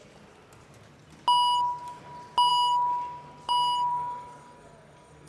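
Three chime strokes about a second apart, each a single clear tone that rings on and fades, signalling the start of the roll call.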